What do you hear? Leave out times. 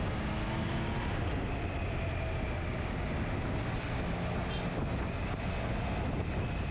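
Motorcycle riding at road speed, with heavy wind rumble on the microphone over the engine.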